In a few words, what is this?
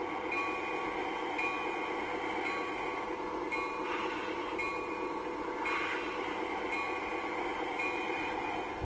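train bell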